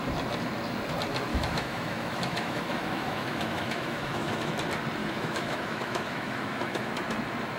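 HO scale model of a V/Line N class diesel locomotive and its freight wagons running along the layout track: a steady running noise with scattered light clicks from the wheels on the rails.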